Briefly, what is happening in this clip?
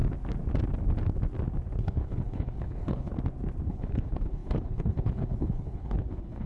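Mazda MX-5 race car's engine heard from inside the cockpit under heavy wind buffeting on the onboard camera microphone.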